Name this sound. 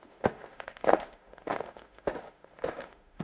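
footsteps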